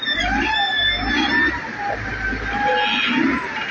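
Outdoor street noise: distant voices calling over a low engine rumble.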